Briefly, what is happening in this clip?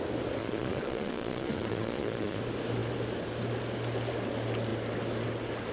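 Fast water rushing steadily through the concrete aqueduct channel.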